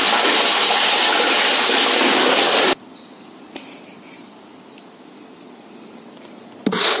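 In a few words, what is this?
pouring water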